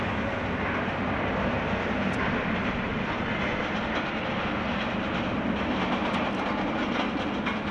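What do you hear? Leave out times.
A Boeing 777-300ER's GE90 turbofan engines running as the airliner taxis onto the runway: a loud, steady jet noise with a low hum underneath.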